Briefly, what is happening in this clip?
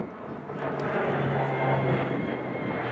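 A Lockheed Martin KC-130J Hercules's four six-bladed turboprops drone loudly as it banks low overhead. A high whine in the engine sound slowly falls in pitch as the aircraft passes.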